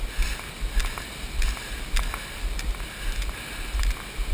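Running footsteps on grass jolting a body-worn GoPro in its waterproof case: dull thumps about twice a second, each with a light click of the case, the strongest near the end.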